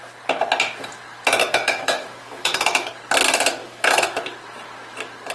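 Small screwdriver turning out the rear-sight screw on a steel STI DVC pistol slide: a string of short scraping clicks, about eight in all, one with each twist of the driver.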